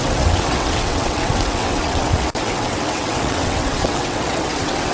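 Steady monsoon rain falling on a flooded street, an even hiss of drops on standing water. The sound cuts out for an instant about halfway through.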